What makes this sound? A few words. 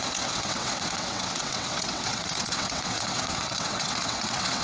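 brush fire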